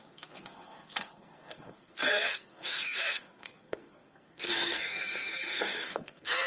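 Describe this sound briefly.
Cordless drill driver winding a scissor car jack's screw through a hooked crank rod: a few short trigger bursts.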